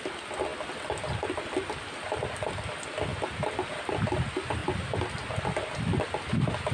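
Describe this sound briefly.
Milk squirting from a cow's teats into a plastic bucket during hand milking: a dense, irregular spatter.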